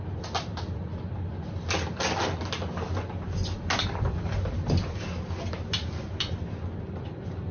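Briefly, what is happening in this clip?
Irregular clicks and taps of a large dog's nails on a hardwood floor as it walks around and turns, over a steady low hum of room noise.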